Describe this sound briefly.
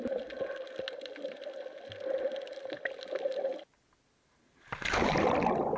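Water gurgling and sloshing close around the microphone, with many small clicks and a steady hum underneath.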